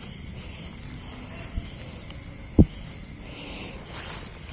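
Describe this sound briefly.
A steady high chirring of night insects, with dry leaf litter rustling and crackling as mushrooms are pulled out by hand.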